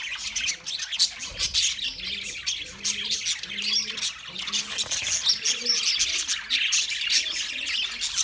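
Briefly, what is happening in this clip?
A flock of budgerigars chattering and warbling together: a dense, continuous mass of quick high chirps with no pause.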